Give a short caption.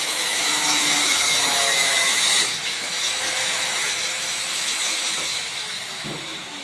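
A power tool running steadily with a high-pitched whine.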